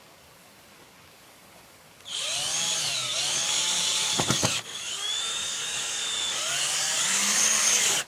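Cordless drill driving screws into a wooden frame. It runs twice after a quiet start, each run a few seconds long with its whine sliding up and down in pitch as the trigger is worked, and a few sharp clicks in the short break between them.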